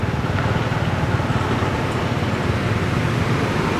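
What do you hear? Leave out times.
Steady outdoor background noise, a low even rumble with faint higher wavering tones over it.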